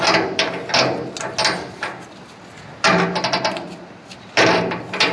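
Hand ratchet wrench clicking on a leaf-spring shackle bolt, in three runs of rapid metallic clicks with short pauses between the strokes.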